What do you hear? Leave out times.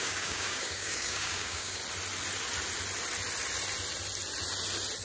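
Water spraying from a garden hose onto the garden plants, a steady hiss of spray.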